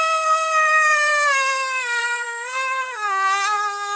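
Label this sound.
man's voice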